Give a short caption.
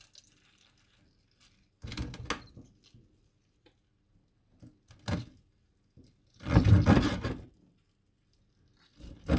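Kitchen knife cutting through the crispy skin of oven-roasted pork belly and knocking down onto the cutting board, about five separate cuts with pauses between.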